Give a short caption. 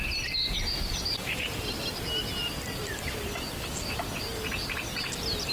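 Birds chirping and trilling over a steady outdoor hiss.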